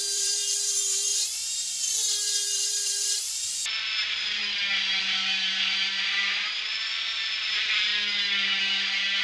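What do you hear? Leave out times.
Dremel 4000 rotary tool with a silver tapered carbide burr cutting into soft wood.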